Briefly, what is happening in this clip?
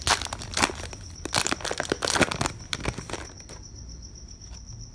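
A cricket chirping in a steady, fast pulsing trill throughout.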